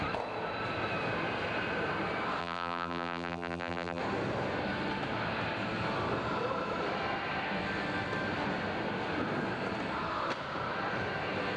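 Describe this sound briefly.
Skateboard wheels rolling on a wooden vert ramp, a steady rumble, with voices of onlookers underneath.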